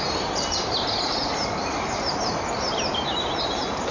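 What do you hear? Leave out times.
Several songbirds chirping and trilling over a faint steady background hiss.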